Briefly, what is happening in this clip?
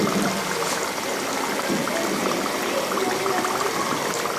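Pastry-wrapped chicken patties deep-frying in hot oil: a steady bubbling sizzle with fine crackles.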